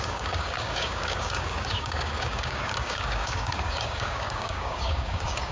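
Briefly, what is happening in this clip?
Model railway train running on garden track, its wheels clicking irregularly over the rail joints.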